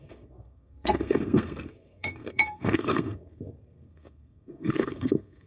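A metal teaspoon scooping potting mix of soil and perlite and tipping it into a plastic pot: three gritty, crunchy pours, with two light clinks about two seconds in.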